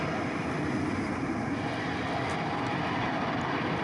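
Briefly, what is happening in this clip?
ATR twin-turboprop airliner on landing approach flying over.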